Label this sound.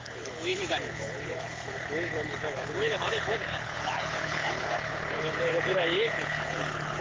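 voices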